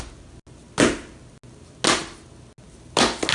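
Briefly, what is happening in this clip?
Notebooks being set down one at a time on a wooden table.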